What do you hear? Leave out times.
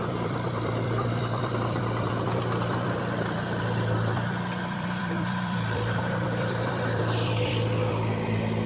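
Small crawler bulldozer's diesel engine running under load.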